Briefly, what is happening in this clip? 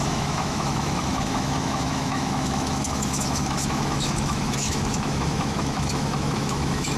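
Small bulldozer's diesel engine running steadily at a low, even pitch while it works stone.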